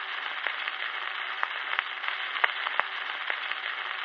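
Steady static hiss with scattered crackles and pops, about two or three a second, thin and muffled like an old radio or worn record.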